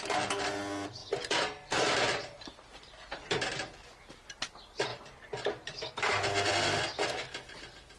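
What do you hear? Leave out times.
Portable spot welder making a series of welds on steel pressings. There are several bursts of buzzing.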